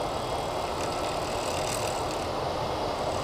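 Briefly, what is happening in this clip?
A shop dust collector running steadily, with a wood lathe spinning and a carbide turning tool cutting into a resin-cast blank.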